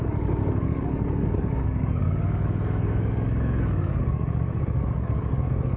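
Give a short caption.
Suzuki GSX-8S motorcycle engine, a parallel twin, running at road speed.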